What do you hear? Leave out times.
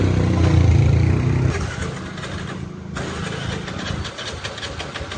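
An engine running.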